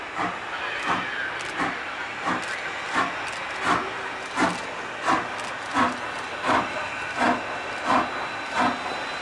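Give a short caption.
Exhaust of two double-headed steam locomotives, Strasburg Rail Road 90 and 475, working a freight train at low speed.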